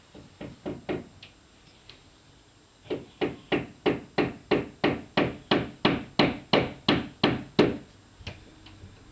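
Knocking thuds from the upstairs neighbour, coming through the ceiling: a few scattered knocks, then a steady run of about fifteen at roughly three a second that stops abruptly.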